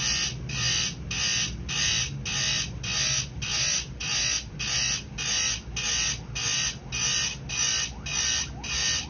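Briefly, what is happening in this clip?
A thin abrasive grinding disc sharpening the teeth of a handsaw one tooth at a time.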